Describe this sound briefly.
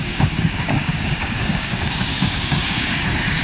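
Narrow-gauge steam train passing close by.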